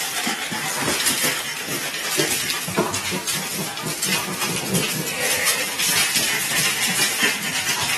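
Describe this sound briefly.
French bulldog puppies playing with a ball on a wooden floor: many quick clicks and scrabbles of claws and small knocks, with puppy vocal sounds.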